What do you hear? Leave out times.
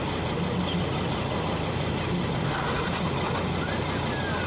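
A vehicle engine idling: a steady low rumble.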